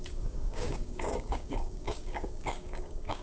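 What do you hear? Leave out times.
Close-miked chewing and crunching of a mouthful of spicy stir-fried pork.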